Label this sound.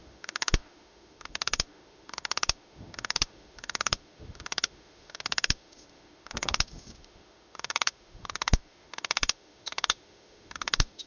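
hammer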